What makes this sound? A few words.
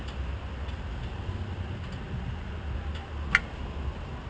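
motorcycle engine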